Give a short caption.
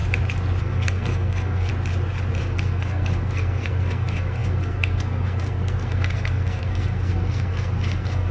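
Small screws being driven into a fishing reel's ring plate with a mini screwdriver.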